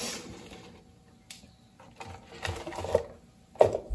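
Whole hot peppers being dropped by hand into a plastic blender jar: scattered soft knocks and thuds with some rustling, the loudest knock near the end.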